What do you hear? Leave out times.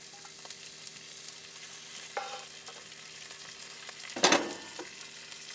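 Homemade bacon sizzling and frying in a pan.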